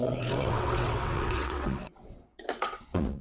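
Hand tools at work on the car's body: a rasping, rubbing noise lasting about two seconds, then a few sharp clicks.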